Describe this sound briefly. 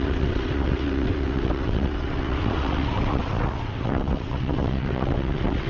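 Honda Super Cub C125's 125 cc single-cylinder four-stroke engine and exhaust running under way, its note shifting in pitch several times, with wind noise on the microphone.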